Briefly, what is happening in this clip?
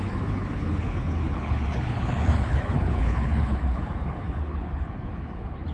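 A motor vehicle passing on the street.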